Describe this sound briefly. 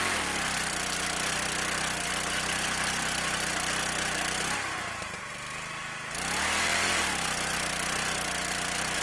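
Portable petrol generator running steadily.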